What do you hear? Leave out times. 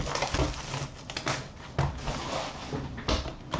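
Cardboard hockey card hobby box being opened and its foil packs taken out and set down in stacks: an irregular run of quick taps, knocks and rustles of cardboard and foil wrap.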